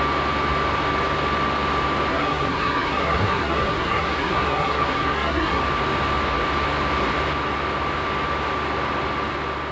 haan, marktpassage, tiefgarage - haan, marktpassage, tiefgarage, lüftung
lüftungsgebläse in der tiefgarage
soundmap nrw:
social ambiences, topographic fieldrecordings